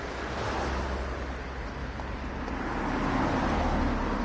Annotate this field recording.
I'm not sure of the exact time and date of this recording; it was in October some time in 2002. It was one of those really sunny but really cold days. I had a minidisc player and a microphone borrowed from the radio department at University. I was mapping the sounds of the site where I had lived on a road protest in 1997, starting with this sound - the sound of the traffic that thundered over our heads when we slept beside the road in our thin tree houses and in our tents.